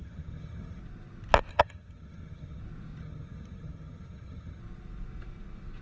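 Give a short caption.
Nissan GT-R on the move: a steady low rumble of engine and road noise with faint, slowly drifting whine tones.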